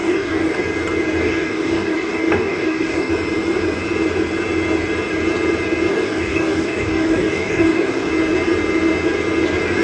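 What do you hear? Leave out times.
Kenwood stand mixer's motor running steadily with a whine, its dough hook kneading bread dough.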